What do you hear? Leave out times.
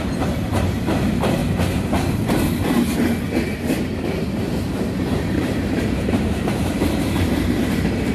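Mixed freight cars (covered hoppers, gondolas and boxcars) rolling past at close range: a steady rumble of steel wheels on rail, with a clickety-clack as the wheels cross rail joints.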